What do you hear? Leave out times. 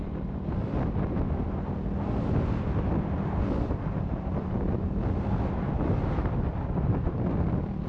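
Yamaha YFZ450R sport ATV's single-cylinder four-stroke engine running steadily at trail speed.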